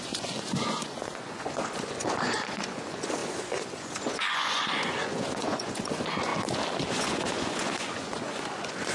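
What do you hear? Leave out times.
Footsteps and the rustle and crackle of leafy branches and twigs as someone pushes through dense brush.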